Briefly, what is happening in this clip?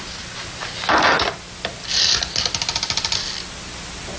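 Small household objects being handled and rummaged through.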